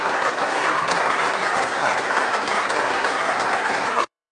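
Audience applauding, a steady wash of many hands clapping, which cuts off abruptly near the end.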